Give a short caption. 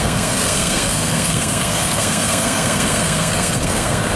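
New Holland TX65 Plus combine harvester running steadily under load while picking up and threshing ryegrass swaths: a constant diesel engine drone mixed with the steady hiss and whir of the threshing and cleaning machinery.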